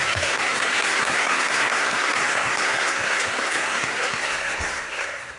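Audience applauding: dense clapping that starts all at once and dies away over the last second or so.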